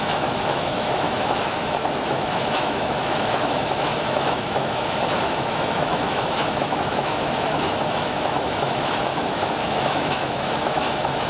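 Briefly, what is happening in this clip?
SS Shieldhall's 800 hp triple-expansion steam engine running steadily at speed, its cranks, connecting rods and valve gear turning close by. The noise is loud and even, with faint ticks throughout.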